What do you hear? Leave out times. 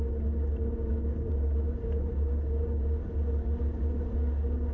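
Steady low wind rumble on the microphone of a bicycle rolling downhill, with a faint steady hum above it.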